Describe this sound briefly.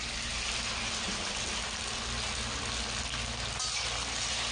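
Diced chicken luncheon meat frying in hot oil in a non-stick pan.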